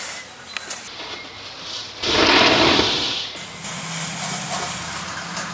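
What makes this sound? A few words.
firecracker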